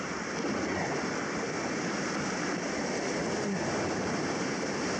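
Steady rush of fast river water over a riffle, heard from an inflatable kayak close to the white water.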